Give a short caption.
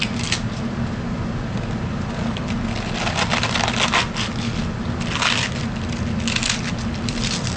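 Crisp head lettuce being torn into pieces by hand.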